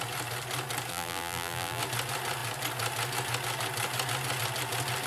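Vintage all-mechanical Nelco free-arm sewing machine running steadily at speed, sewing a stretch stitch: rapid even needle ticking over a steady motor hum.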